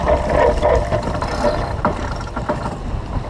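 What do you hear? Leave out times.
A sailboat's sheet winch clicking as it is cranked to trim the headsail, over wind rumbling on the microphone.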